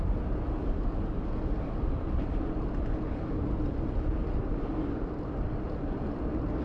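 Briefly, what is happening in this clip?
Riding noise from a Cube Cross Pro Hybrid 400 e-bike rolling along an asphalt bike lane: a steady rush of wind and tyre noise with a constant low hum.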